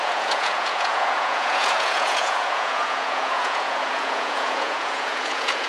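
Steady rushing of a waterfall, with a few light clicks and knocks from an RC rock crawler's tyres and chassis working over roots and rocks.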